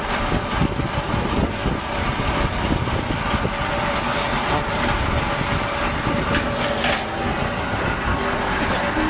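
Electric 918-KOB cable stripping machine running, its motor and feed rollers giving a steady rattling clatter as cable is fed through and slit.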